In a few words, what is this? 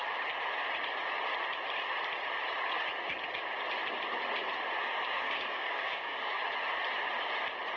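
rain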